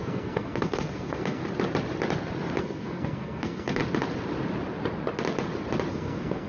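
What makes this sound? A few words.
fireworks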